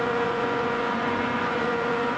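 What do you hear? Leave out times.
Builtrite 2100-SE stationary electric material handler running, with a steady hum of constant pitch from its electric motor and hydraulic pump as the boom and grapple move.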